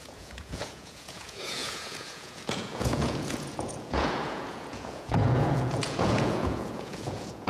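Footsteps and thuds on a wooden stage floor: a few separate knocks a second or so apart, the loudest about five seconds in, with a brief rustle of cloth about one and a half seconds in.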